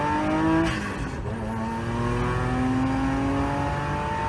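Venturi 400 Trophy's twin-turbo V6 accelerating hard, heard from inside the cabin: the engine note climbs, drops at an upshift about half a second in, then climbs again through the next gear.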